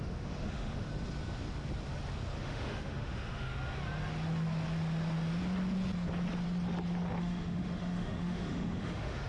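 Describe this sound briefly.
Yamaha jet ski's engine running steadily at speed, with wind buffeting the microphone and water rushing past the hull.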